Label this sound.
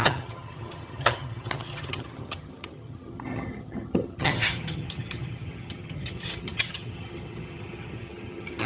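faucet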